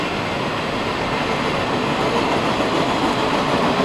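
CSX freight train of flat cars rolling past, a steady rumble and clatter of steel wheels on the rails, growing a little louder near the end.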